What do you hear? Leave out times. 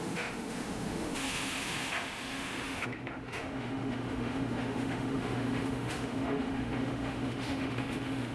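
Kitchen cooking sounds over a steady appliance hum: hissing sizzle of food frying in a pan, with clinks of dishes and utensils.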